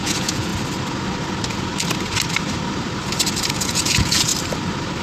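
Pages of a handmade paper journal being flipped and fanned by hand: paper rustling and crackling, with a few sharp flicks about two seconds in and a quick flurry of rustles a little later. A couple of dull thumps near the end.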